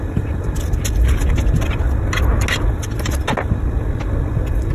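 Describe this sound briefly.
Small tools and objects handled on a tabletop during clay work: a few light taps and clicks.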